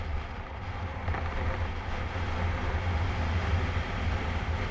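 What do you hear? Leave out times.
Heavy wind rumble and buffeting on the microphone of a camera carried on a road bike descending at speed.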